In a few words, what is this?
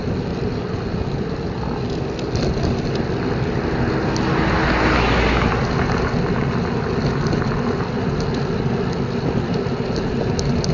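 bicycle wind noise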